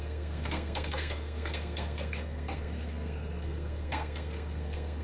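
Metal spoon scraping and clicking against a paratha and the tawa it sits on as oil is spread over the bread. There are a handful of scattered scrapes over a steady low hum.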